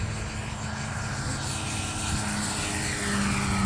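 Large radio-controlled P-47 Thunderbolt model plane (Starmax XXL) flying a low pass. Its motor and propeller grow louder to a peak near the end as it goes by, and the pitch drops as it passes.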